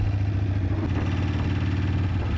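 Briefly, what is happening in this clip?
Harley-Davidson motorcycle's V-twin engine running at a steady, even throttle while being ridden, heard from the rider's position on the bike.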